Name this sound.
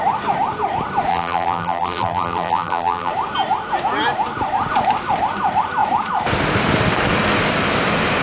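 siren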